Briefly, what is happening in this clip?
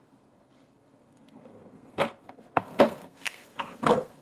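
Drawers of a Keter plastic tool chest being pulled open and pushed shut, with metal hand tools clinking and rattling inside them. The clicks and clatter come in bursts, with two short pauses.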